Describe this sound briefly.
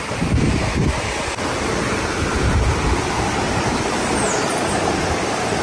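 Steady outdoor rushing noise.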